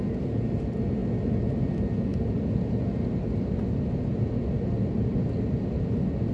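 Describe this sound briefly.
Airliner cabin noise while the plane taxis on the ground: a steady low rumble from the engines and airframe.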